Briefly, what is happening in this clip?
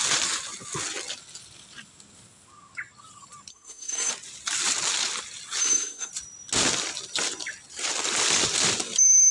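Leaves and twigs rustling under hands.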